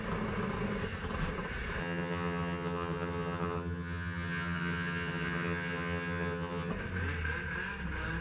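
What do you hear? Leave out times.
Banger race car's engine heard from inside the cabin, revving up and down over and over as the car is driven hard on a dirt track.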